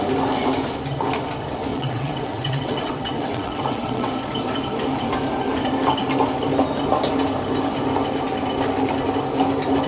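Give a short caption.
Table-top wet grinder running steadily: its motor hums as the stone rollers churn soaked urad dal into a thick, wet batter.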